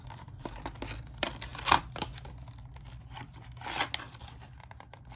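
A package of miniatures being worked open by hand: irregular rustling, scraping and clicks, with louder tearing about two seconds in and again about four seconds in.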